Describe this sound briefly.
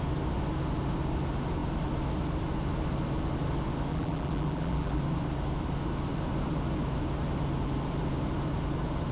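Light helicopter in flight, heard from inside the cabin: a steady, loud drone of engine and rotor with a low hum over even noise, unchanging throughout.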